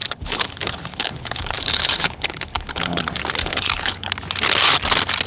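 Butcher paper crinkling and rustling as it is peeled open from around a wrapped rack of ribs, with the loudest crackle about four and a half seconds in.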